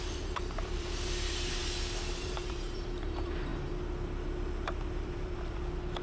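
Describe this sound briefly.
Telehandler's diesel engine running steadily, a low rumble with a constant hum, with about seven sharp clicks scattered through it and a few short swells of hiss.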